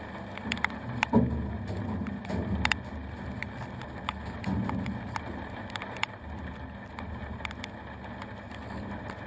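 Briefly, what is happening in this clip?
Low, steady rumble of wind on the camera microphone and sea around a fishing boat.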